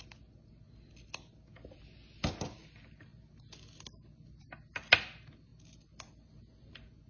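Fresh green beans being trimmed with a small knife and handled on a metal baking sheet: scattered crisp snips and clicks as the ends are cut off, the loudest about five seconds in.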